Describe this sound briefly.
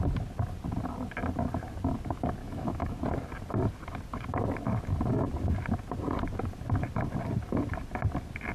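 Muffled underwater sound through a GoPro's waterproof housing: a low rumble of moving water with frequent irregular small clicks and knocks.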